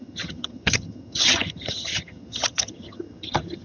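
Trading cards being handled and slid off a stack: short sliding rustles and a few sharp clicks as the card edges tap.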